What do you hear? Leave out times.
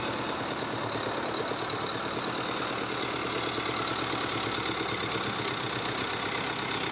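Fiat 640 tractor's diesel engine idling with a steady clatter.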